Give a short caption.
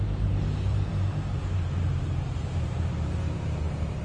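Steady low rumble of road traffic, with motor vehicles passing slowly.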